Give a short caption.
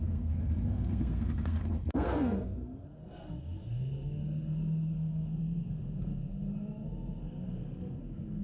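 Car engine running at low revs, heard inside the cabin, its pitch rising and falling gently as the car is driven slowly. A faint steady high whine sits over it for the first part.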